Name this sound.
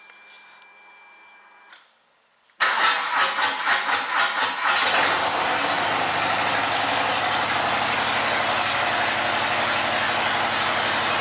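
motorcycle engine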